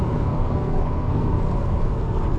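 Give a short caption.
Steady drone of a heavy truck's diesel engine with road and tyre noise, heard from inside the cab while cruising.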